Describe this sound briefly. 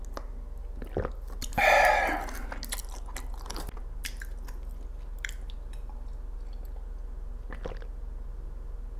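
Close-miked eating sounds: chewing with wet mouth clicks and lip smacks, and sips of eomuk (fish-cake) broth drunk straight from a plastic container.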